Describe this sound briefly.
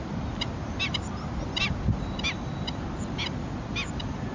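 Black-winged stilts calling.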